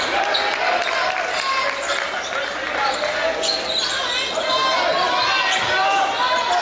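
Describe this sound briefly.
Basketball being dribbled on a hardwood gym floor during play, with spectators talking throughout in the reverberant hall.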